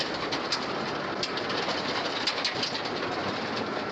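Truck driving fast over a rough road: steady engine and road noise with continuous loose metallic rattling and clattering.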